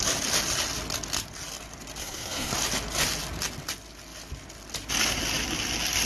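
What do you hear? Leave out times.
Plastic poly mailer bags crinkling and rustling as they are handled and opened, in irregular crackles.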